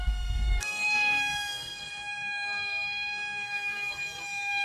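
Steady high-pitched whine of a small electric foam plane's propeller motor, one tone with overtones. About a second in its pitch steps slightly higher and a low wind rumble on the microphone stops abruptly.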